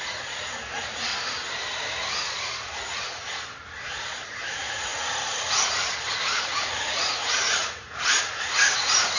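Traxxas Rustler VXL RC truck's brushless electric motor whining with tyre noise as it drives across a hard tile floor, louder with quick surges in the last couple of seconds as it comes close.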